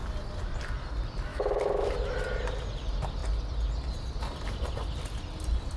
all the mornings of the ... - mar 3 2013 sun
Maribor, Slovenia, 3 March 2013, ~09:00